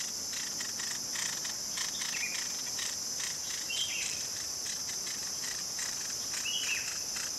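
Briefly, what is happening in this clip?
Chorus of forest insects: a steady high-pitched drone with a fast, even pulsing. A few short bird chirps break through it now and then.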